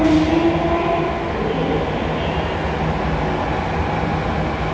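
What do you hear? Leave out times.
MRT Jakarta electric metro train in an underground station.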